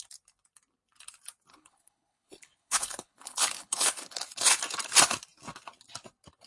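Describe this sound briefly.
A plastic trading-card pack wrapper being torn open and crinkled by hand.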